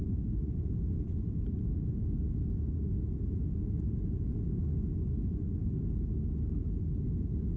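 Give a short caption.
Cabin noise inside a Boeing 737-800 airliner: a steady, loud low rumble of its CFM56-7B jet engines and airflow, with no change in pitch or level.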